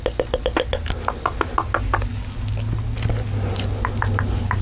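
Close-miked ASMR mouth sounds: a quick run of dry mouth clicks, about eight a second, then slower tongue clicks with a hollow pitch that shifts from click to click, a pause, and a few more tongue clicks near the end.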